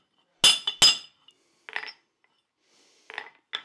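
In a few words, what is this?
blacksmith hammer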